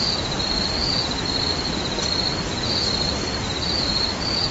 La Bruyère de Saint-Clair, La Hoguette, France - Crickets and Bird scarers Bombs on a quiet night.
Crickets and Bird scarers Bombs in the distance on a quiet night.
Set up: Tascam DR100 MK3, CAD e70 cardio.
France métropolitaine, France, 2 May 2020